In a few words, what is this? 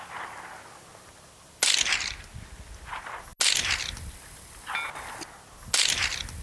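rifle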